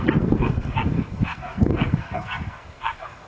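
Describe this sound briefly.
Geese honking in many short repeated calls, over a low, uneven rumble.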